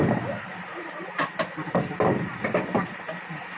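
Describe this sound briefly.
Irregular knocks and clatters of a wooden widowhood pigeon box being pushed and fitted into place against a wooden loft wall.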